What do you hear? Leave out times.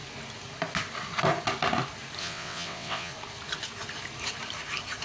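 Watery sago-flour mixture being stirred and strained through a metal sieve: scattered splashing and dripping with a few sharp knocks.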